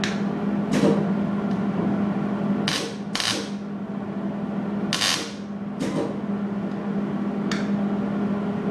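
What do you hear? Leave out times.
MIG welder laying short tack welds along a butt-welded patch panel in car body sheet metal.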